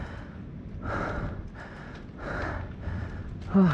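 A mountain biker's breathing close to the helmet camera while riding, a breath about every second and a half, with a short loud grunt just before the end.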